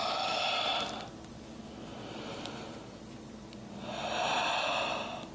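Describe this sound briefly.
A woman breathing slowly and audibly while holding downward-facing dog.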